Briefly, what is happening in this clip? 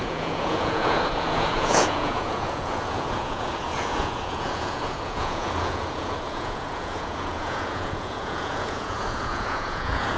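Steady rushing noise of a bicycle on the move: wind over the microphone and tyres rolling on the road.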